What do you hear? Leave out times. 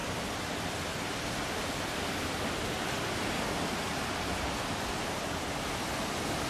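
Sea surf washing steadily onto the beach, a continuous rush that swells and eases slowly.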